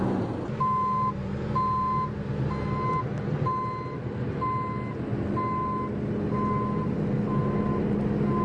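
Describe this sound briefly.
JCB telehandler's engine running steadily.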